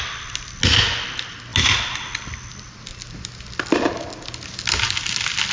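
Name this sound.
tree falling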